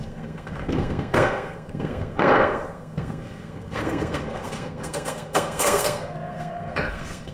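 A ceramic mug and a small tin set down on a table: two sharp knocks about a second apart, the second louder, followed by quieter knocks and scuffing as things are moved about.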